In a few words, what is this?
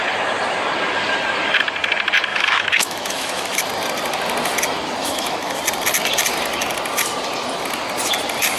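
ambient noise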